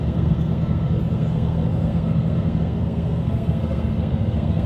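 A vehicle running steadily, a continuous low engine rumble with little change.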